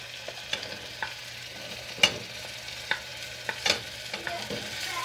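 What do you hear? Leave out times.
A wooden spatula scraping vegetables off a plate into a pressure cooker: a series of short knocks and taps as potato pieces, beans and peas drop in and the spatula strikes the plate and pot.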